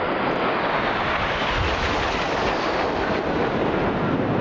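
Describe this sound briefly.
Turbofan jet noise from a formation of RAF Red Arrows BAE Hawk T1 jets passing overhead.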